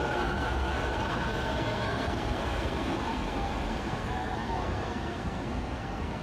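Electric commuter train pulling away on the adjacent track: rumble with the whine of its traction motors shifting in pitch, slowly fading.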